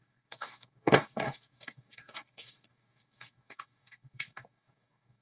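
Paper being handled and crinkled: a string of short, irregular rustles lasting about four seconds, the loudest about a second in.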